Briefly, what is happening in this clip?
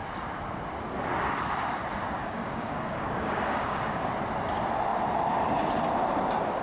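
Dual-carriageway traffic passing: lorries, vans and cars go by one after another, their tyre and engine noise swelling and fading in waves.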